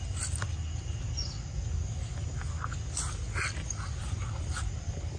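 Macaques eating soft fruit: scattered faint clicks and smacks of biting and chewing, the loudest about three and a half seconds in. Underneath is a low, steady outdoor rumble.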